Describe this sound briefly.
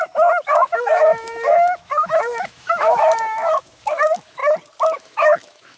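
Pack of rabbit hounds baying as they trail a rabbit on a hot scent.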